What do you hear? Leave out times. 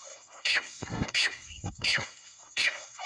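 Teetar (partridges) calling.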